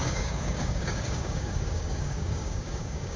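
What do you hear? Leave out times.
Damaged HFE and GDE hopper wagons of a freight train rolling past close by with a loud rumbling and clanking.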